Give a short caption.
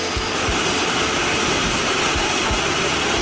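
Volcanic fumarole venting steam through a sulfur-crusted vent, a steady rushing hiss.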